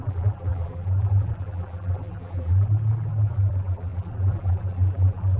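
The naturally aspirated 7.0L LS7 V8 of a 1967 Chevy C-10 restomod cruising at light throttle, a deep, steady exhaust drone. The revs rise briefly about two and a half seconds in, then settle back.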